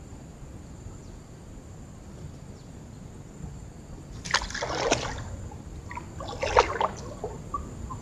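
Water splashing and sloshing as a person moves into shallow river water at the bank, in two short bouts about four and six seconds in.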